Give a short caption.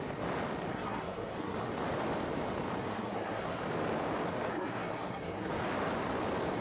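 Electric motor and propeller of an EasyStar foam RC plane running under power during launch and climb, buried in heavy wind rush.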